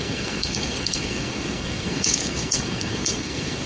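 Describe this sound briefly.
Scattered light clicks and ticks of steel feeler-gauge blades and gears being handled on a Borg-Warner T-10 four-speed mainshaft while the gear clearance is checked.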